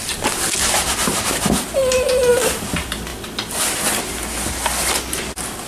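Italian greyhound giving one short, excited whimper that falls slightly in pitch about two seconds in, amid snuffling, licking and jacket-rustling noises as she presses against a man's face.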